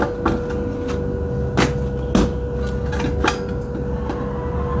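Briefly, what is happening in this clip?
Scattered metallic knocks and clanks as a wheel-rim coal stove on a metal stand is handled and shifted.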